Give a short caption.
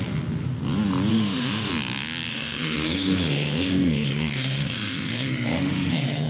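Motocross dirt bike engines racing around a dirt track, revving up and down as the riders accelerate and shift, the pitch rising and falling again and again.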